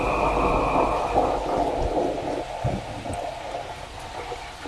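Steady background hum and hiss, slowly fading, with a few soft knocks.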